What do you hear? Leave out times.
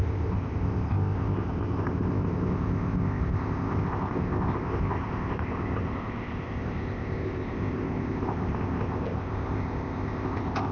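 Steady low rumble of vehicles running at a city intersection.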